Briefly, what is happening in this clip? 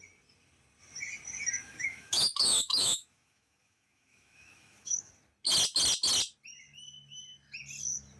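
Black lory calling.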